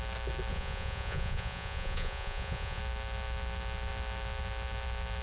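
Steady electrical hum, a low drone with several steady higher tones on top, typical of mains hum in a microphone and sound system; a couple of faint ticks rise briefly above it.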